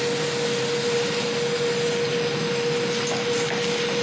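Steady room noise in a lecture room: an even hiss with a steady mid-pitched hum, and a couple of faint ticks late on.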